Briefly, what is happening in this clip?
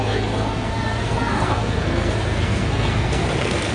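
A steady low engine rumble, with indistinct voices of people around it.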